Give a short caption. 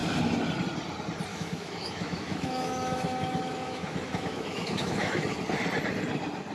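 An Indian Railways WDM-3D ALCO diesel locomotive and its express coaches pass at speed.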